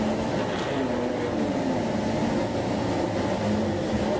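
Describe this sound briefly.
Racing motorcycle engines running in a loud, steady drone.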